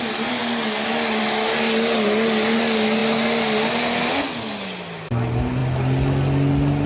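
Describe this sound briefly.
Four-wheel-drive pulling truck's engine running flat out as it drags a weight-transfer sled, a loud, steady high drone that wavers slightly.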